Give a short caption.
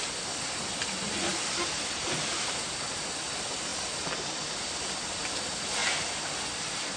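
Large wok of water at a rolling boil over a wood fire, wild greens blanching in it: a steady bubbling hiss.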